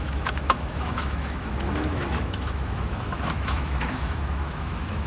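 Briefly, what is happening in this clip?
Plastic Bruder CAT toy excavator worked by hand in gravelly soil: scattered clicks and scrapes from its arm, bucket and tracks.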